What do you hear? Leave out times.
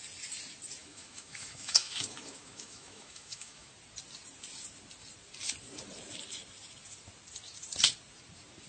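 A pet hedgehog crunching and tearing at a dry treat held in a person's fingers: irregular crisp crunches and crackles, a few of them much sharper than the rest.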